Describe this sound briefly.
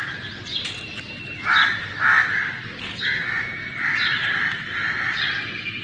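Birds calling outdoors.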